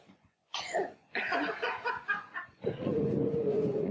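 A child's short sharp puff of breath about a second in, blowing out a birthday candle, followed by laughter and voices, with one drawn-out cry near the end.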